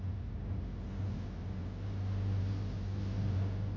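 A steady low hum over a steady hiss, unchanging in level, with no speech or sudden sounds.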